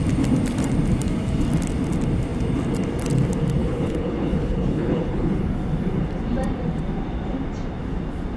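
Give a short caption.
Seoul Metro Line 9 train running between stations, heard from inside the car.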